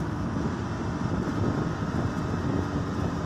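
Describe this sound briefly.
Passenger coach cruising at motorway speed, heard from inside the driver's cab: a steady drone of engine, tyre and wind noise with no breaks.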